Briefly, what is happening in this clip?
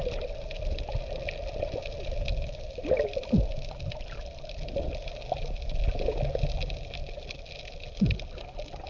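Muffled underwater water noise recorded just below the sea surface: steady sloshing and bubbling with small swells in level.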